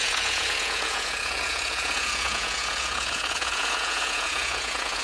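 Angle grinder fitted with a sanding disc, running steadily at reduced speed through a simple home-made speed controller; its whine wavers slightly in pitch.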